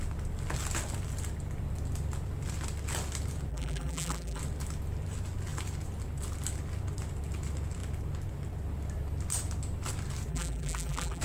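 Clear plastic bag crinkling in short rustles as its neck is twisted and tied off with a rubber band, with a sharper click about nine and a half seconds in, over a steady low hum.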